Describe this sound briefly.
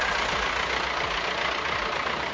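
Farm tractor engine running steadily as the tractor drives off.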